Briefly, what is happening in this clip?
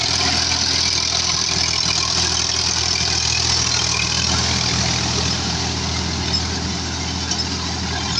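Sonalika tractor's diesel engine running steadily under load as it pulls a nine-tyne cultivator through a waterlogged field.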